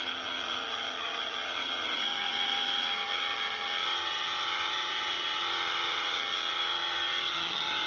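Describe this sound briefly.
Mills 1.3 cc model diesel (compression-ignition two-stroke) engine running steadily with its propeller spinning. Its pitch wavers up and down a few times as the compression screw and needle valve are adjusted to tune its running speed.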